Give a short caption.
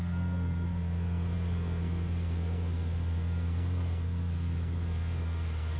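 Dune buggy engine running steadily under way, a constant low drone.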